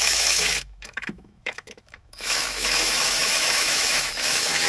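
Power ratchet running in bursts of about one to two seconds as bolts are snugged up, with a fast rattling click while it spins and a few loose clicks between runs.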